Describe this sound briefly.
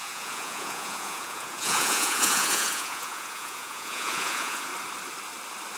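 Sea water lapping and splashing.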